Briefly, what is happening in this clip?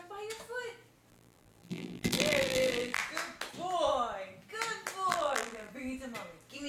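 A toddler babbling in high-pitched wordless bursts.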